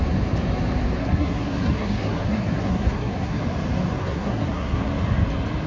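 Steady, even wash of surf breaking on a sandy beach, mixed with a low wind rumble on the microphone.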